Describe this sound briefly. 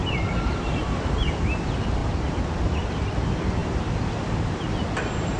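Short bird chirps, a scattering of quick rising and falling notes, over a steady low rumble of wind on the microphone.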